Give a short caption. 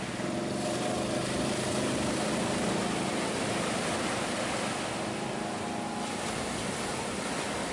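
Ocean surf breaking.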